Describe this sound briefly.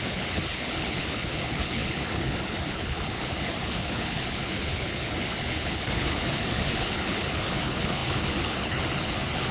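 Loud waterfall.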